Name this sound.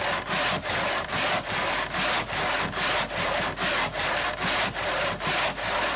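hand saw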